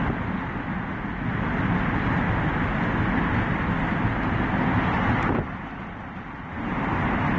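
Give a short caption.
Steady road and engine noise inside a car driving through a road tunnel.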